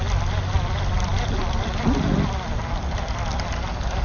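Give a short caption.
Baitcasting reel being cranked to retrieve line, with a fine ticking throughout and wind buffeting the microphone.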